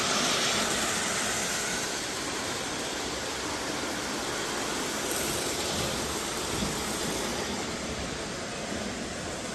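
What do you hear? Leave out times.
Model freight train running on a layout's track.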